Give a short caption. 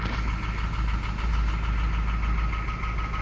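A steady warning tone sounds and stops.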